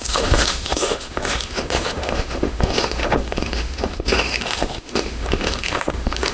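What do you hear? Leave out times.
Close-miked chewing and crunching of boneless fried chicken (pa-dak) with raw shredded green onions, a dense run of wet, crackly bites and chews.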